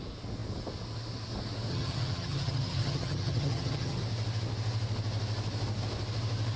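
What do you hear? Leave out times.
Passenger train running, heard from inside the coach.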